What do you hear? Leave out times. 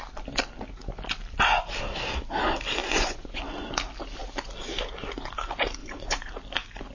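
Close-miked eating of braised bone-in meat that is full of tendon.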